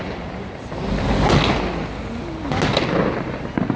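Fireworks display exploding overhead: a series of separate sharp bangs, the loudest about one and a half seconds in, with a low rumble building just before it.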